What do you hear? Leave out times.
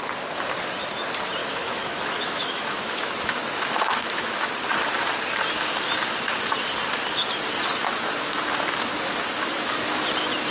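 Car tyre rolling slowly over a dirt and gravel lot, heard from right beside the wheel: a steady hiss with scattered crackles and pops of small stones under the tread.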